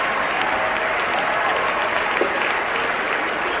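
Large audience applauding steadily, with scattered voices in the crowd.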